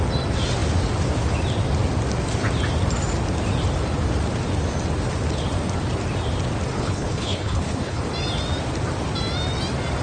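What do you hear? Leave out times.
Birds chirping.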